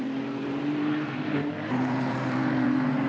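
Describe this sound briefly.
Ferrari 296 Challenge race cars' twin-turbo 120° V6 engines running hard on track over several passes. The engine note climbs steeply under acceleration and steps down between gears.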